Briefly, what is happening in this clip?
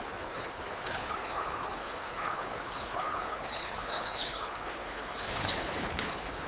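Small songbirds chirping and twittering over a steady outdoor hiss.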